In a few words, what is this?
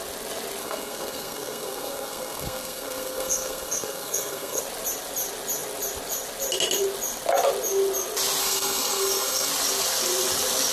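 frying pan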